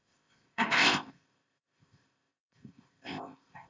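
Chef's knife blade scraping across a plastic cutting board while shredded cabbage is swept off it: one short, loud scrape about a second in, then two softer scrapes near the end.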